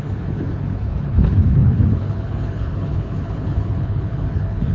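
Distant aircraft engine droning steadily overhead as a low rumble, swelling louder about one and a half seconds in.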